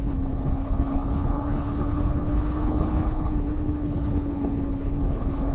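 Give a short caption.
Yamaha MT-15's single-cylinder engine under hard acceleration.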